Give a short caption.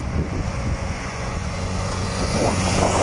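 Street traffic noise.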